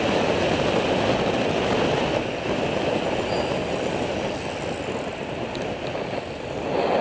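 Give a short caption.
Wind rushing over the microphone of a camera on a moving bicycle.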